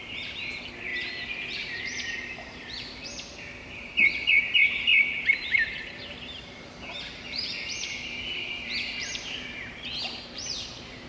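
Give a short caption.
Small birds chirping and twittering.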